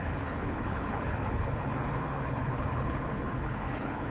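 Steady low rumble of outdoor background noise, like passing traffic, with no sudden events.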